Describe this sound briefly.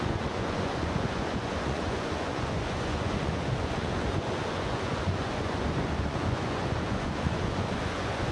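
Surf breaking on a sandy beach: a steady, even wash of waves, with wind buffeting the microphone.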